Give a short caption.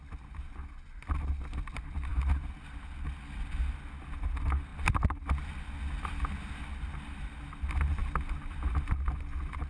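Wind buffeting the microphone of a mountain bike's onboard camera as the bike descends a rocky trail, with the continuous rattle and clatter of the bike and its tyres over stones.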